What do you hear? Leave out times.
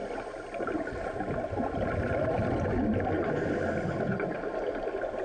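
Scuba regulator breathing heard underwater: exhaled bubbles gurgling and rumbling in uneven surges.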